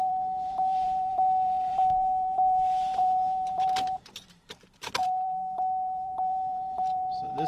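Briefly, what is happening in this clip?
Chevrolet Sonic's dashboard warning chime while the ignition key is cycled.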